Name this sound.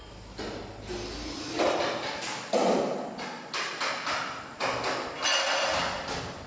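knocking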